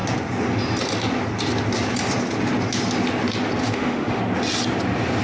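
Small clicks, taps and plastic crinkling from hands working the fibre at a fusion splicer sitting in a plastic bag, with a short rustle about four and a half seconds in, over a steady low hum.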